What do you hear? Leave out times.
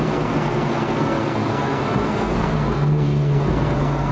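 Porsche 997's flat-six engine heard from inside the cabin: it idles steadily.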